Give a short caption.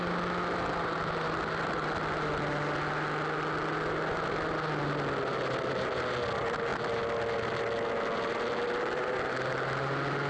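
Vintage West Bend two-stroke kart engine running hard at racing speed, loud and close.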